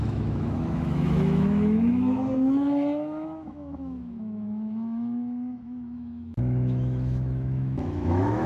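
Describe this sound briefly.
Car engines revving and accelerating in several short takes that cut in suddenly.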